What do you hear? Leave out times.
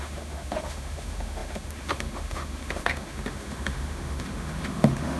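Small scrapes and taps of alcohol-ink painting on paper over a steady low room hum.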